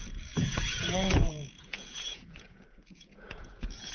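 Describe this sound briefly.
Fishing reel working steadily as a freshly hooked bass pulls against the line.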